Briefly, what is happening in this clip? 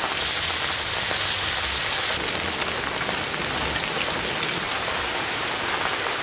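Steady rain falling on a tent, a dense even patter throughout.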